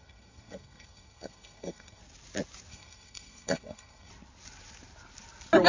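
Pigs giving about five short, faint calls spread over a few seconds, the loudest about three and a half seconds in.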